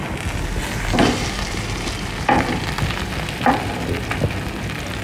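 Rava-coated lepo fish sizzling as it fries in oil in a pan, with three sharp knocks of a utensil against the pan, about a second apart, as the pieces are turned.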